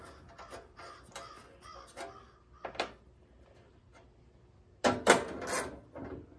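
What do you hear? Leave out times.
Hand socket ratchet clicking, with metal tools clinking, as sockets are tried on an engine shroud bolt.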